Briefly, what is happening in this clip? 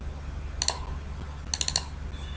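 Computer mouse button clicking.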